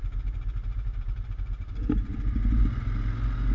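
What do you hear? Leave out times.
ATV engine running at low trail speed, rising and falling with the throttle, with occasional knocks from the machine jolting over the rough trail.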